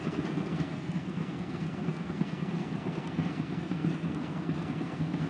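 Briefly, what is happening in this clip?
Steady low rumble of road traffic.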